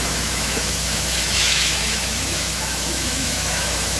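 A steady hissing noise with a low hum underneath, and a brief louder hiss about one and a half seconds in.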